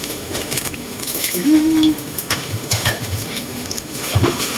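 A person slurping and chewing noodles close to the microphone: a run of short smacking clicks, with a brief low hum about two seconds in.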